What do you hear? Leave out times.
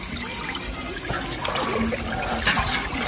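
Water trickling and running steadily at a playground water-play area.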